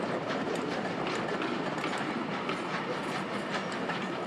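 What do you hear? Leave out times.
BR Standard Class 5 4-6-0 No. 73129, the Caprotti valve-gear engine, starting away hard with a train: a loud, evenly spaced exhaust beat that comes faster and blurs into a continuous sound, with coach wheels clicking over the rail joints as the train passes.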